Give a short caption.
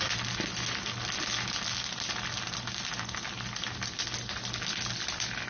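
Golgappa (pani puri) dough rounds frying in hot oil in an iron kadai while a metal skimmer turns them.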